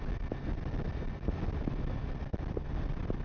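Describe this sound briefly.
Motorcycle riding at road speed: heavy wind noise on the microphone over the engine's steady drone.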